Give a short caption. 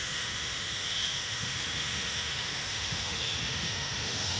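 SNCF Z 24500 double-deck electric multiple unit running along the station tracks, growing louder as it draws near.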